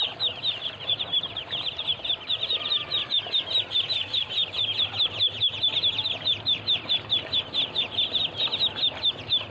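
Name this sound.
duckling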